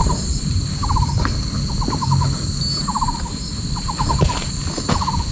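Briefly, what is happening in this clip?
Outdoor insect chorus.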